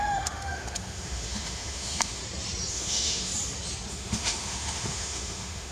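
Forest ambience: a steady low rumble, with a few sharp clicks or snaps scattered through. Short pitched animal calls come right at the start and again near the end.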